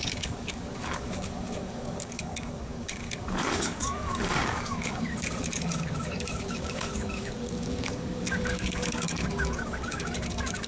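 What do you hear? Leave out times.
Scattered sharp clicks and light metal and plastic taps as a PS5 motherboard and its X-shaped metal bracket are handled and seated in the console's chassis, over a steady low hum.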